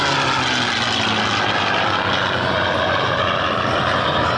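A P-51 Mustang's V-12 piston engine running at power on a flyby. Its pitch drops over the first second or so as it passes, then holds steady as it climbs away.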